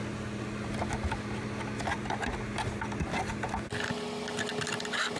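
Handling noise: scattered clicks and taps of fingers on a plastic fire alarm housing held close to the microphone, a few more of them in the second half, over a faint steady hum.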